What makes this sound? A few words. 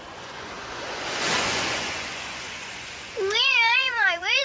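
ocean waves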